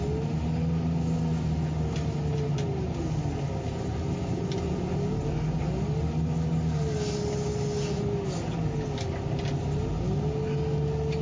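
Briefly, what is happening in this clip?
Diesel engine and hydraulics of heavy car-crushing equipment running steadily under load, with a low rumble and a whine that repeatedly rises and falls in pitch as the machine works.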